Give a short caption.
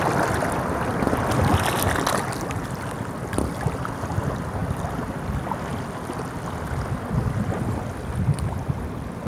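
Shallow sea water lapping and washing among rocks along a rocky shore, a steady rushing.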